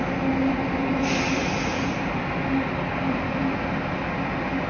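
Heavy truck's diesel engine running steadily as the truck rolls slowly, heard from inside the cab, with a low hum held throughout. A hiss starts about a second in and fades after about a second.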